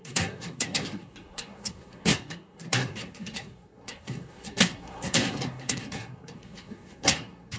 Sound effects > Objects / House appliances
DOORCab-Samsung Galaxy Smartphone, CU Metal Mailbox, Open, Close 01 Nicholas Judy TDC
A metal mailbox opening and closing. Recorded at Lowe's.
foley, mailbox, Phone-recording, metal, open, close